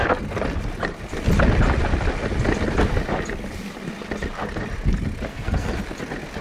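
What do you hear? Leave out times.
Mountain bike riding down a dirt trail: tyres on dirt and rock, and the bike rattling with frequent clicks and knocks. Wind buffets the GoPro Hero 9's microphone.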